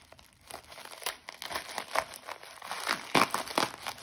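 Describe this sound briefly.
A white plastic postal mailer and the clear plastic wrapping inside it being crumpled, pulled apart and torn by hand.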